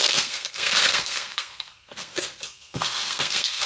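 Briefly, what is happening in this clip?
Thin black plastic wrapping being torn open and pulled off a long cardboard box, crinkling and crackling in uneven rustles, with louder surges as it rips.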